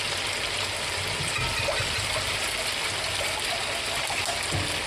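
Water pouring steadily from a glass measuring jug into a stainless steel pot, the stream splashing into the water already in it.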